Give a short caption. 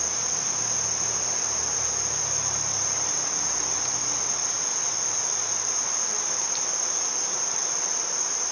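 A steady chorus of singing insects.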